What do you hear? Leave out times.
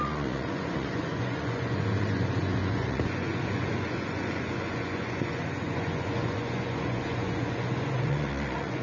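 Large mining shovel working: a steady machinery drone whose low hum swells and fades a few times as the loaded bucket is raised and swung.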